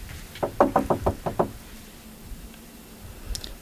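Knocking on a door: a quick run of about six raps, about a second in.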